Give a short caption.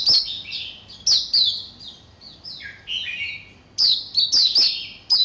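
Caged white-eye (mata puteh) singing.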